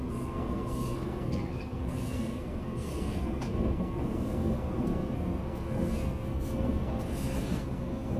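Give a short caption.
Interior running sound of a JR East E657 series limited express electric train at speed: a steady rumble of wheels on rail heard inside the passenger car.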